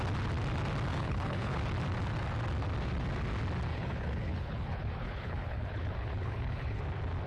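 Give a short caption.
USAF F-35A's single Pratt & Whitney F135 jet engine in full afterburner on a takeoff roll.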